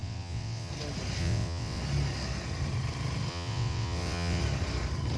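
Kawasaki motorcycle engine of a sidecar tricycle running as it pulls away, getting louder about a second in and holding there.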